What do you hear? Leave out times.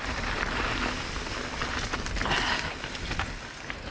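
Mountain bike riding down a loose dirt trail: wind rumbling on the microphone, tyres crunching over dirt and stones, and frequent short rattles and knocks from the bike over bumps.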